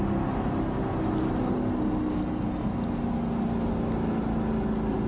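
Audi R8 engine through its aftermarket Armytrix exhaust, heard from inside the cabin while driving: a steady engine note that rises and falls a little in pitch.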